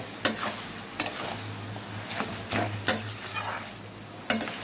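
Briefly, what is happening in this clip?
Flat metal spatula stirring and scraping cabbage curry around a metal wok while it sizzles on the heat.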